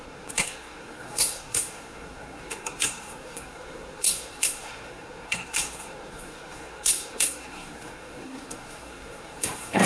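A metal hand tool clicking and tapping on a bare engine cylinder head: about a dozen sharp metallic clicks, many in pairs a third of a second apart, the loudest pair near the end.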